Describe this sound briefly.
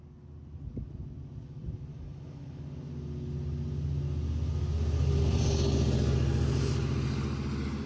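Long Island Rail Road diesel train passing close by.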